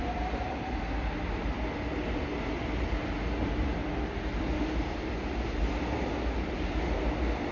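São Paulo Metro Line 2 train running through a tunnel, heard from inside the passenger car: a steady rumble of the car and wheels, with a faint steady whine over it.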